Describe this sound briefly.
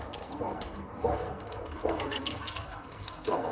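Breaded chicken stick kebabs sizzling and crackling in shallow oil in a steel frying pan over a medium flame. A few light clicks come from metal tongs turning them.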